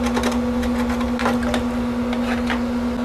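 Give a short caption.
A vintage Tektronix vacuum-tube oscilloscope humming steadily at one pitch.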